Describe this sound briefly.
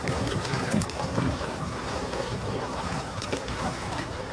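Paddle strokes through floodwater beside a narrow paddled boat: irregular splashes and water swirling against the hull.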